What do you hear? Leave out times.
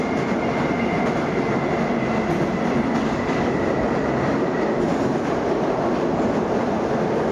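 Running noise heard inside a car of an 81-775.2 "Moscow 2024" metro train in motion: a steady, loud rumble of wheels on rail.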